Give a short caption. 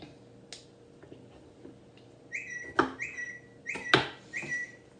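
A kitchen knife knocks sharply a few times as it cuts through cauliflower on a wooden cutting board.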